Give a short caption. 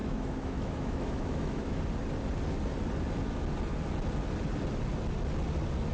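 BMW E36 325i's inline-six engine pulling hard under acceleration, its pitch climbing slowly as the car gathers speed, heard from inside the cabin over heavy road and wind noise.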